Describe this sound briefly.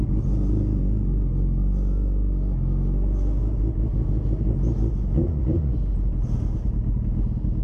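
Sport motorcycle engine running while riding, heard from on the bike.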